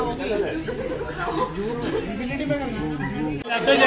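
Several people talking at once in a large room: indistinct, overlapping chatter with no single clear voice.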